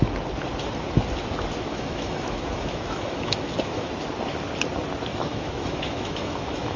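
A dog eating from a wooden bowl: irregular wet crunching and lapping clicks as it chews raw watermelon, carrot, paprika, egg and meat, over a steady hiss.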